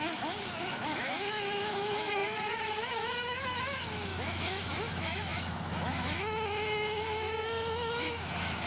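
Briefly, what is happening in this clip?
Several 1/8-scale nitro RC buggies' small two-stroke glow engines racing round the track, their high-pitched notes rising and falling in pitch, several at once and overlapping.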